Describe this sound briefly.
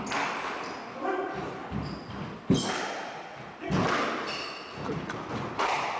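Squash rally.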